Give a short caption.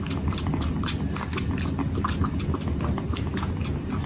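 Kittens suckling milk from the silicone pacifier nipples of a feeder bowl.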